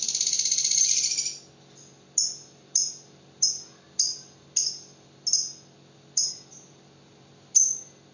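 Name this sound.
lovebird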